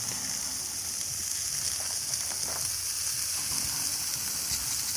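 Ribeye steaks and chicken sizzling on a charcoal grill grate: a steady hiss with faint crackles.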